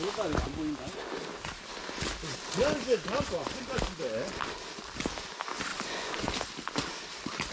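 Footsteps of several hikers walking on a trail thinly covered with snow and dry fallen leaves, an irregular run of soft steps, with brief bits of faint talk between the hikers.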